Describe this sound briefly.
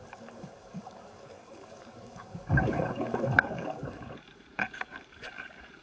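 Seawater sloshing and lapping around a camera held at the surface.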